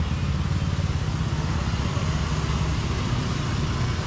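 Busy street traffic, mainly motorbikes and cars, running by steadily as a low rumble.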